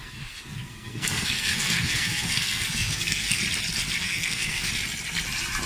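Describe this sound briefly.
A stream of water from a garden hose splashing steadily into the water of a half-filled above-ground pool, with a low rumble underneath.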